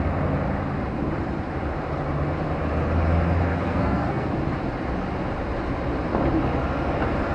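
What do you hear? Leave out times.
A car driving along a road, heard from inside the car: steady engine hum and road noise.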